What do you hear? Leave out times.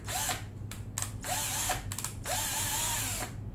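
Hitachi 10.8 V cordless drill driver from the KC10DML kit, free-running with no load in short trigger pulls.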